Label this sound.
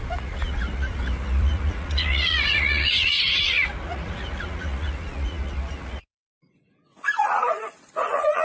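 dog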